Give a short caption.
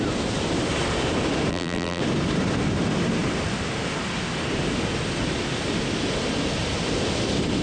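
Ocean surf breaking and washing up a sandy beach, with wind buffeting the microphone.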